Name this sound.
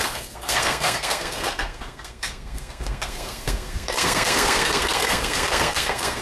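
plastic bag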